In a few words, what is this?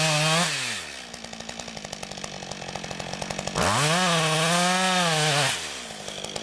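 chainsaw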